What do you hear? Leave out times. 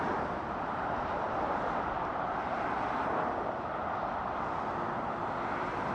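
Steady road traffic noise from lorries and cars on a dual carriageway: tyre roar and diesel engine rumble of passing trucks.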